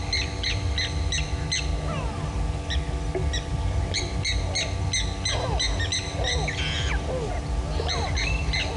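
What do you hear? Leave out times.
Wild birds calling.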